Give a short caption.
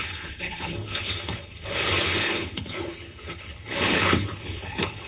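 Scraping and clattering of poles and a baked clay lump against a large metal pan, coming in several rough bursts.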